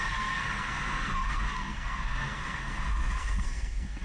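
Skis running fast over groomed snow, with wind buffeting the camera's microphone: a steady low rumble and hiss, with a faint steady whine running through it. The noise eases off near the end.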